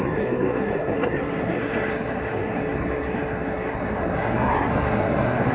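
Honda VFR800's V4 engine running as the motorcycle rides along, mixed with road and wind noise, growing a little louder near the end.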